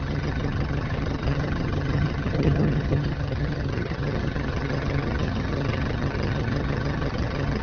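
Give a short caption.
Engine of a Nissan Topy 10 truck-mounted aerial platform idling steadily with a knocking note while the hydraulic boom is lowered.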